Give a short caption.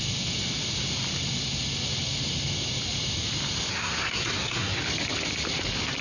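Dusk chorus of insects, a steady high-pitched drone.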